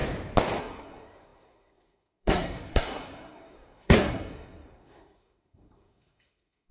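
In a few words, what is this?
fireworks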